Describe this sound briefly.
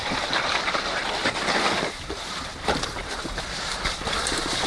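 Mountain bike tyres rolling fast over a damp dirt trail covered in leaves, with the bike knocking and rattling over bumps and wind rushing over the camera microphone.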